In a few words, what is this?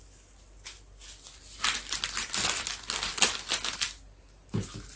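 plastic bag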